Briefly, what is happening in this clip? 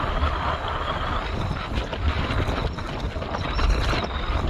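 Motorcycle ride with heavy wind buffeting the microphone over the engine's low rumble, steady throughout.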